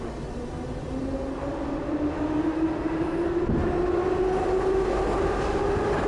Soundscapes > Urban
Tbilisskoe Metro
A metro train in Tbilisi travelling several stations. Recorded by Zoom H1n from the inside of the car.
announcement, field-recording, Georgia, Georgian, metro, platform, rail, railway, railway-station, station, subway, Tbilisi, train, train-station, transport, tube, underground